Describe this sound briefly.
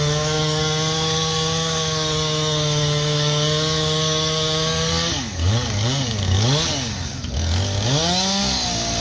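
Gas chainsaw revved a few times.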